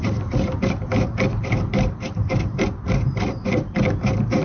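A machine running: a steady hum with a rapid, even ticking, about five ticks a second.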